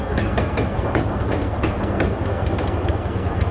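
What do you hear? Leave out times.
Ruston diesel shunting locomotive 466629 running under power as it moves a wagon past, a steady low engine drone.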